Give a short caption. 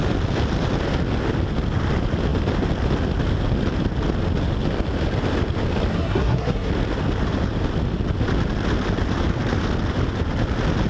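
Steady wind noise on the camera microphone of a Yamaha FJR1300AE motorcycle cruising at motorway speed, with engine and tyre noise underneath.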